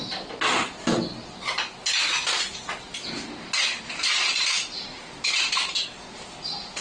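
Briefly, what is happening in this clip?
Stainless steel bowls and kitchen utensils clinking and clattering as they are lifted from a wire dish rack and put away, in irregular knocks with short metallic ringing.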